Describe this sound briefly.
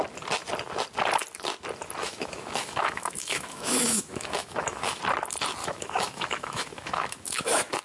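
Close-miked eating of spicy jajangmyeon made with barley and Chinese glass noodles: dense wet chewing and biting throughout.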